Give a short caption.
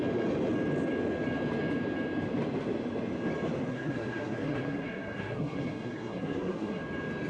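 Freight train of flatcars loaded with military vehicles rolling past: a steady rumble and clickety-clack of wheels over the rails.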